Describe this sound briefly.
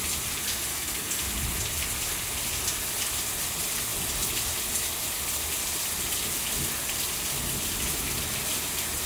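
Heavy rain falling steadily in a thunderstorm, with low rolls of thunder.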